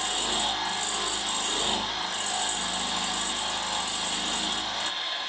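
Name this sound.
milling machine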